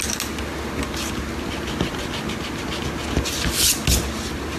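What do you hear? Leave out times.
Pencil drawing and hand-handling noises.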